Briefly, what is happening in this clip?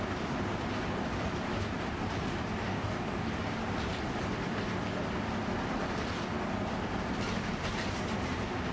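Cabin sound of a 1990 Flxible Metro B bus under way: its Detroit Diesel 6V92TAC two-stroke V6 diesel drones at a steady pitch over loud road noise. A few short clicks and rattles come through now and then.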